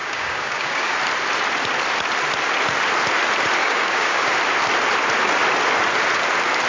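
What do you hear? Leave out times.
Large audience applauding in a standing ovation.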